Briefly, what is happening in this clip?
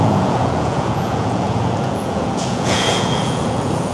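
City traffic heard from a moving bicycle.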